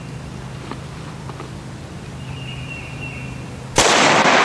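A single .38 Special round fired from a single-shot 12-gauge shotgun through a smooth-bore .38 Special chamber adapter: one sharp shot about four seconds in, followed by a long fading echo.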